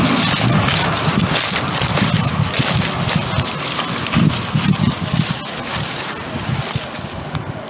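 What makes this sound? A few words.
footsteps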